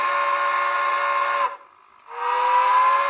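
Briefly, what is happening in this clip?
Sound-equipped H0n3 model of a Colorado & Southern Mogul steam locomotive giving two long whistle blasts, the signal to proceed.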